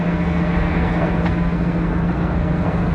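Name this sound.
freight train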